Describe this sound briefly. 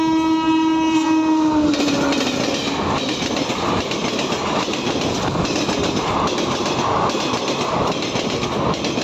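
Indian Railways WAP4 electric locomotive's horn held as it passes at speed.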